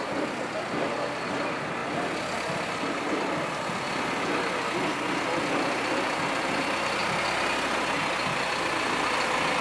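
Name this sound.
tractor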